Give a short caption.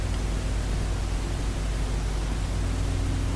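Electric arc welding on tram rails: a steady, even hissing crackle of the welding arc over a constant low hum.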